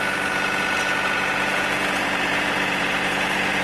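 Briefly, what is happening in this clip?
TYM T413 sub-compact tractor's diesel engine running steadily while the grapple loader works, with a few sharp knocks.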